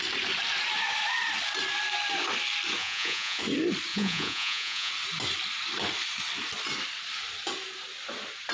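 Food sizzling and frying in a metal wok while a metal spatula stirs it, with irregular scrapes and knocks of the spatula against the pan. The sizzle is loudest at first and dies down in the second half.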